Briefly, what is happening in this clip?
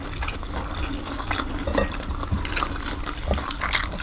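Close-miked eating sounds: two people chewing food, with many small irregular crunches and clicks.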